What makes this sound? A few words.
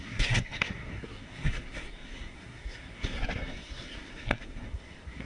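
kayak paddle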